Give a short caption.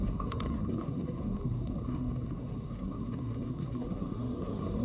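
Fiat Panda Cross driving on a snowy road, heard from inside the cabin.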